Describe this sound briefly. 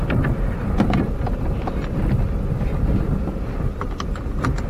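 A four-wheel-drive vehicle in low range creeping down a snow-covered dirt road, heard from inside the cab. Engine and tyre rumble with a steady whine, broken by scattered knocks and clicks.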